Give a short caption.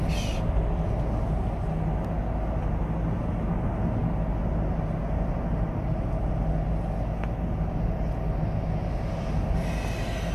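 Steady road and engine rumble heard inside a moving car's cabin, with a few brief clicks or rattles.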